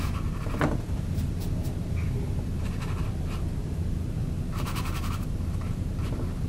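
Watercolour brush dabbing and dragging on rough watercolour paper: faint, scratchy strokes, the longest cluster about five seconds in, with a light tap about a second in.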